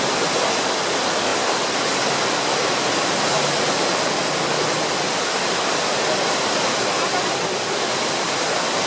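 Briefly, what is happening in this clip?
Churning whitewater of the Eisbach river standing wave: a loud, steady rush of water, with faint voices underneath.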